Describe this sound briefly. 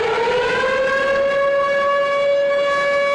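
Civil-defence siren sounding a loud wail for the two-minute moment of silence.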